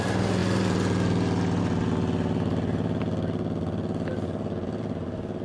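A motor vehicle's engine running close by with a steady hum. It grows louder about half a second in, then slowly fades.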